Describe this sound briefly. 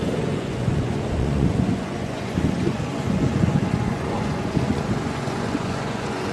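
Wind buffeting the microphone: a low, uneven rumble that swells and fades in gusts.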